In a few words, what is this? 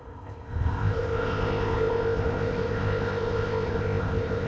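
motorcycle engine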